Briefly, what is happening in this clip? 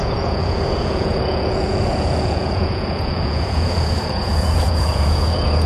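Steady high-pitched insect drone over outdoor ambience.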